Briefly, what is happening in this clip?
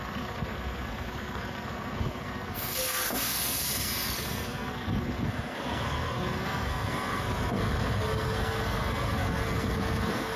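Freightliner SD122 dump truck engine running steadily at raised speed while the dump bed tips up.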